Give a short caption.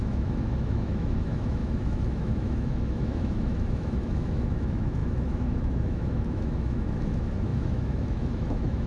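Steady road and engine noise of a car cruising at motorway speed, heard from inside the cabin: an even low rumble with a faint steady hum above it and no change in pace.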